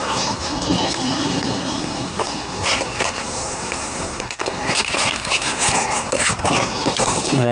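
Foam packing padding being pulled and rubbed off an e-bike's frame and handlebars, a steady scraping and rustling with scattered sharp clicks, the strongest about four and a half seconds in.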